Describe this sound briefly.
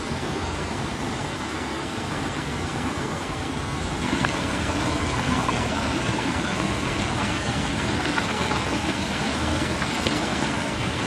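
Small forest stream rushing over rocks through little cascades, a steady water sound.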